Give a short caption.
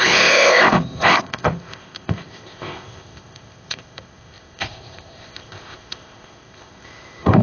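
Electric drill running a screw in.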